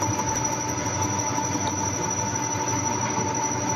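Milling machine running with a small 1 mm cutter digging a groove in a mold: a steady mechanical running noise with a high, steady squeal over it.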